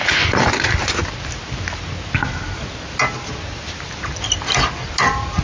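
Sharp metallic clicks and clinks, about seven spread unevenly, a few briefly ringing, as brake pad spring clips are pressed into place on a Fiat Ducato rear brake caliper.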